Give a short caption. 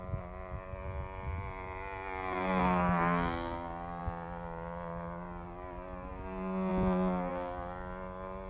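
Small glow-fuel model engine of a control-line stunt plane running steadily in flight.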